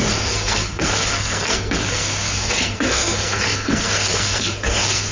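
Gloved hands punching down and kneading risen yeast dough in a plastic bowl, knocking the air out after its rise: faint, soft squishes and pats at an irregular pace of roughly one a second.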